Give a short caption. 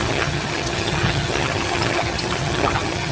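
Steady outdoor background noise: an even hiss with a low, unsteady rumble underneath and a few faint ticks.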